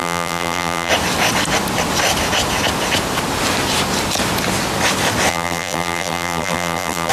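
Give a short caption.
A knife blade shaving thin curls off a stick of split firewood to make a feather stick: faint scraping strokes with small clicks.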